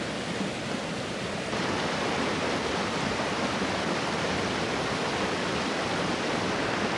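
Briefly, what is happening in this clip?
River rapids and a small waterfall rushing over boulders.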